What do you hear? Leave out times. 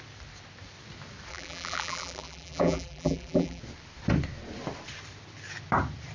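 Tarot cards being swept up and slid together across a tabletop.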